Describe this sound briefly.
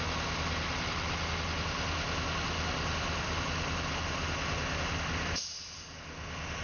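Heavy diesel vehicles idling in a steady low rumble over road noise.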